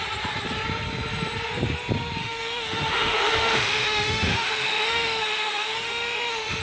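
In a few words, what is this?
drone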